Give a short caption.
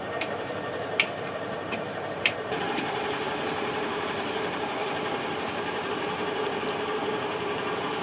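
An electric drum mixer's motor runs with a steady mechanical drone.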